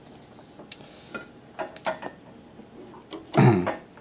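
Scattered faint clicks and light taps of small hand tools and a tiny component being handled. Near the end comes a short, louder throat clear.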